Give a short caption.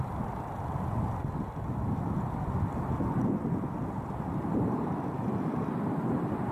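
Wind buffeting the camera's microphone.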